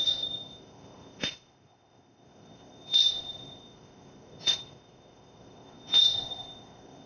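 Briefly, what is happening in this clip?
S.T. Dupont lighter's lid flicked open and snapped shut over and over: each opening gives its high, clear ping that rings briefly, and each closing a short sharp metallic click.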